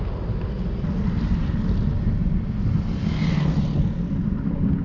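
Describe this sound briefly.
Steady rush of wind and wet-road noise on a bicycle-mounted camera.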